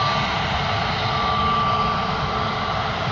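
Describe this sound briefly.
Airbus A320neo-family jet's engines running at taxi power as the airliner turns onto the runway: a steady rumble with a thin high whine.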